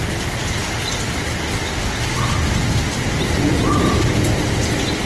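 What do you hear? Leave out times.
Steady heavy rain falling.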